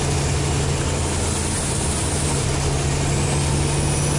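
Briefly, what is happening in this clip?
Truck engine running steadily while driving at speed, heard from inside the cab, with rain and road noise.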